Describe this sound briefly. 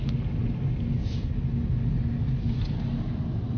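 Car driving on a snowy road.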